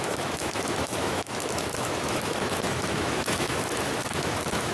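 Steady rush of flowing river water with the sharp, irregular crackle and snap of a wood campfire.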